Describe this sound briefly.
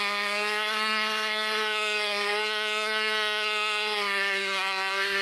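Cox .049 Baby Bee glow engine turning a 6x3 propeller, running flat out with a steady high-pitched buzz.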